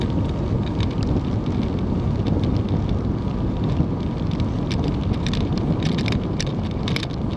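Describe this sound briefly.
Bicycle riding on a paved path: steady wind rush on the microphone and tyre noise.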